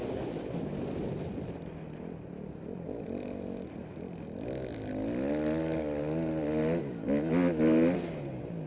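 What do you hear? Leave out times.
Dirt bike engine heard close up from on the bike, revving up and dropping back again and again as it is ridden through corners and straights.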